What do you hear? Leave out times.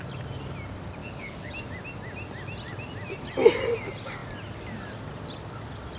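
Outdoor field ambience: steady low background noise with faint, repeated high chirps.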